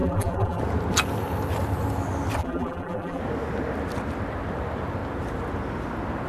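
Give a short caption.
Steady outdoor background noise on open water.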